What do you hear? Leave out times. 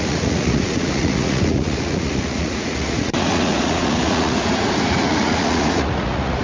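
Steady rushing of a glacier-fed mountain river, the Modi Khola, loud and even; its tone and level shift abruptly a few times, as between separate takes.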